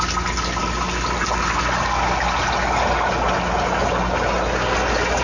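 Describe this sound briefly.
Water pouring and splashing into a new Fiji 24 acrylic reef sump as the tank's overflow drain line starts flowing.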